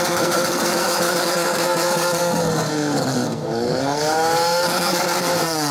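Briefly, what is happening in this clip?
Portable fire pump's engine revving hard.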